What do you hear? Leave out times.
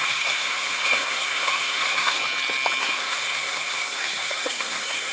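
A 12 V water pump driven by a 775 DC motor runs with a steady high whine while its outlet stream gushes and splashes from the hose.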